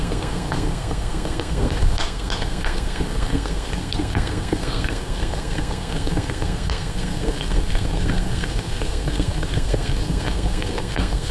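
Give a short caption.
Plastic fork stirring food coloring into oil in a small plastic cup, its tines clicking and tapping against the cup's sides at irregular intervals.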